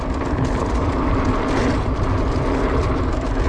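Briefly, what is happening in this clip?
Mountain bike rolling fast down a leaf-covered dirt singletrack: a continuous rumble of knobby tyres on dirt and leaves, with frequent small knocks and rattles from the bike over bumps.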